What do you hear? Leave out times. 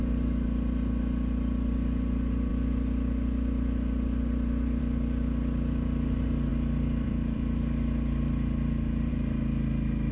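Motorcycle engine running steadily at low road speed.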